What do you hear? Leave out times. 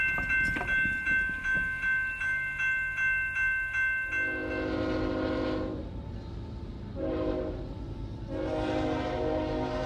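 Railroad crossing bell ringing in steady, even strokes.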